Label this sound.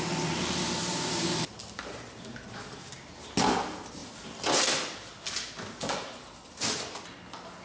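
paper shredder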